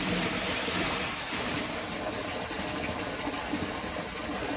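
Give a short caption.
Spring water pouring in a strong, steady stream from a metal pipe, filling a large plastic bottle held under it and splashing into the shallow pool below.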